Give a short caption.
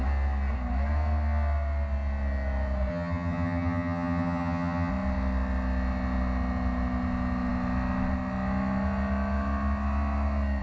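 Kawasaki Ninja 400 parallel-twin engine running hard at high revs under a rider at track speed, with low wind rumble on the bike-mounted microphone.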